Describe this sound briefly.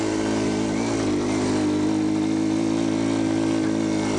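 Yamaha TTR230's single-cylinder four-stroke engine pulling under load up a steep dirt hill.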